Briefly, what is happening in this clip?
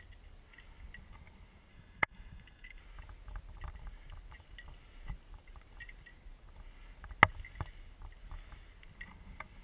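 Rock-climbing contact noise: a climber's hands, rope and gear scraping and knocking on granite. Scattered sharp knocks and clicks, a few of them loud, come over a low rumble.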